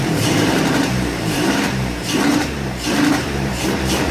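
Turbocharged Nissan VQ35 3.5-litre V6 running and being blipped on the throttle a few times, its pitch rising and falling, with a large exhaust leak at freshly welded exhaust pipework that the owner blames for the turbo not spinning at idle.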